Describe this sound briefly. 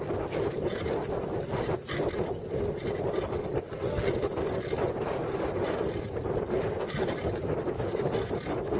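Wind buffeting the microphone of a bicycle-mounted camera while riding, over a steady rumble from the tyres on rough dirt, with frequent small clicks and rattles from the bike.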